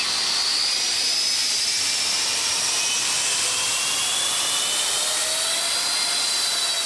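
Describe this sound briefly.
Turbofan engines of a twin-engine jet airliner running on the ground.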